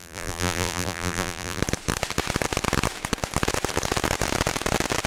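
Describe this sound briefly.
Lesli 'Cone of Crackling' firework fountain.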